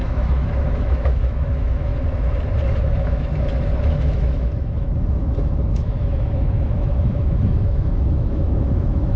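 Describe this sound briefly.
Wind and road noise from a bicycle ride picked up by a GoPro action camera: a steady low rumble with a constant hum, broken by a few brief knocks.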